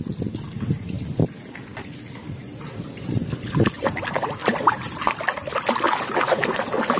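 A few light knocks of plastic toys, then from about three and a half seconds in, water sloshing and splashing as a plastic toy excavator is swished and scrubbed by hand in a basin of water.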